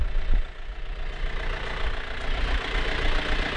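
John Deere 4610 compact tractor's diesel engine idling steadily.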